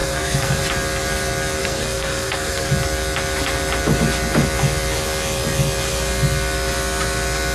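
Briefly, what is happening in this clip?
Electric dog grooming clippers running with a steady buzz while trimming the dog's underside, with a few light clicks.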